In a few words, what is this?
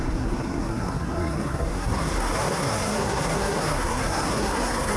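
weir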